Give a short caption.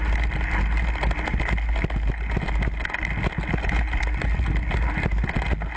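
Mountain bike riding fast over a bumpy dirt trail, heard through a bike-mounted camera: a loud, continuous low rumble of wind and vibration on the microphone, with many short rattles and knocks from the bumps.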